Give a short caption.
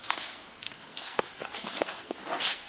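Footsteps on a concrete floor: scattered light clicks and shoe scuffs.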